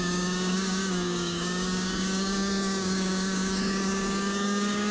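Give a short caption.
A GoPed GoQuad's small two-stroke engine running at high revs under the rider.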